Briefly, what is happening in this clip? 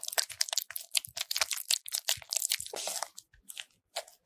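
Silicone spatula mixing an egg yolk into creamed butter and sugar in a glass bowl.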